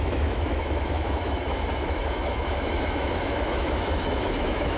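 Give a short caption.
Long KiwiRail freight train rolling past, a loud steady rumble of wagon wheels clicking over the rail joints, with a faint high wheel squeal.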